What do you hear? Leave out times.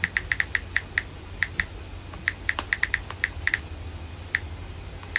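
Fingernails tapping on a smartphone touchscreen.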